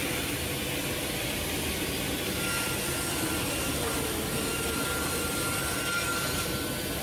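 Woodmaster WMS-300 sliding table panel saw running, its circular blade cutting a wooden panel as the carriage is pushed through. Steady machine noise, with a faint thin whine through the middle of the cut.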